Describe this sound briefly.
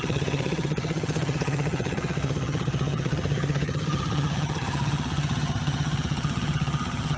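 KTM trail-bike engine swapped into a Honda CB100, idling steadily.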